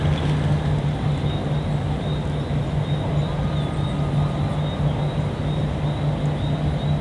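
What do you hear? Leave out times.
A steady low engine drone, a machine running continuously, over an even wash of outdoor noise.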